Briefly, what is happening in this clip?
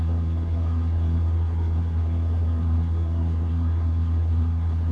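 Cessna 172's piston engine and propeller running at steady power, heard from inside the cabin as the plane rolls down the runway and climbs out. A loud, even drone with no change in pitch.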